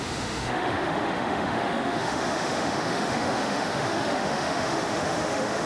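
Steady, loud rushing of a muddy flash-flood torrent. About half a second in, the sound cuts to a second recording of floodwater surging, a little louder.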